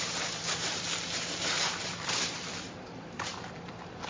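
Clear plastic packaging crinkling and rustling as it is handled and pulled open, dense for about three seconds, then a few fainter crackles.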